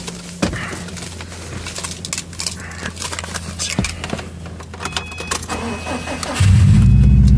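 Keys and small clicks and rattles, then, near the end, the 2008 Subaru WRX STI's 2.5-litre turbocharged engine starts suddenly and settles into a loud, steady idle.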